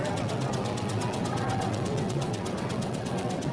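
Split-flap departures board clattering as its flaps turn over to new times and destinations: a rapid, even ticking of about ten clicks a second.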